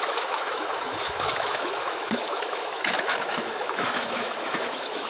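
Creek water rushing steadily through a sluice box and over its riffles. A sharp click about halfway through, and a smaller one just after.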